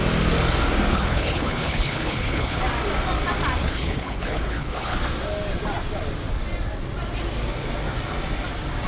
in the alley, Traditional market, Traffic sound